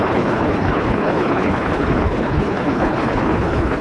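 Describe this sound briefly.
Ocean surf breaking along a sandy beach, a steady rushing wash, with wind buffeting the microphone in low, uneven gusts.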